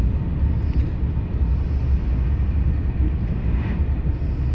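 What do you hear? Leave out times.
Steady low rumble of a TGV Duplex high-speed train running, heard from inside the passenger cabin.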